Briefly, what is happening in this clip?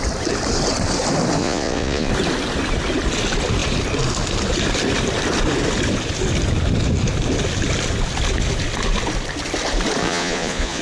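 Waves washing against jetty rocks, with wind buffeting the microphone.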